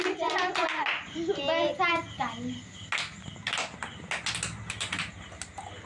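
Children clapping their hands and calling out. Their voices fill the first half, with a fast wavering run of sound about one and a half seconds in, then a handful of single sharp hand claps.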